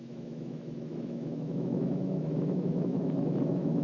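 A low rumble that swells steadily louder over the first couple of seconds and then holds.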